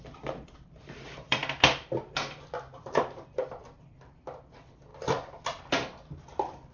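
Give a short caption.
Hands unpacking a hockey card box: irregular short knocks, clicks and scrapes of cardboard and packaging being handled, a lid lifted and an inner tray slid out.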